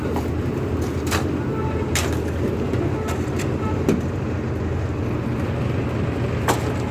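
A steady low engine drone, with sharp metal knocks and scrapes a few times from shovels working wet concrete over steel rebar.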